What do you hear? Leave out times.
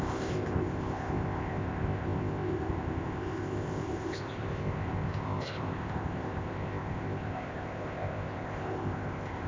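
Steady rumble of the Horseshoe Falls at Niagara, muffled through window glass, with a faint steady hum and a few light clicks over it.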